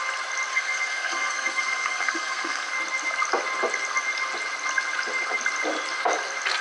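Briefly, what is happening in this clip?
Running water, with several steady high tones held beneath it and scattered faint clicks.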